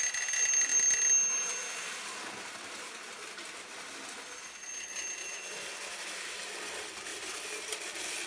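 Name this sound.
toy train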